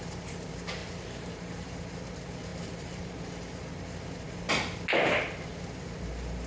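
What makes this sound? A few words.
knock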